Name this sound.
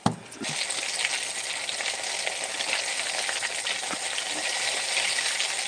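frying oil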